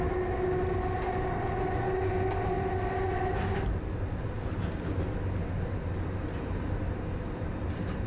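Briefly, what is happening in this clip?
Vintage electric train heard from inside the driver's cab while it runs: a steady low rumble with a whine from the traction motors. The whine rises slightly in pitch.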